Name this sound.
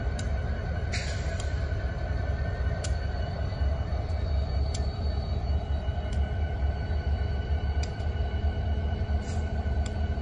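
diesel locomotive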